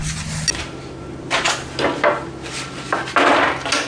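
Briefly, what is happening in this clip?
Old wooden fence boards being pried and knocked apart with a flat pry bar and hammer: many sharp knocks and clatters of metal on weathered wood as the nailed boards are worked loose.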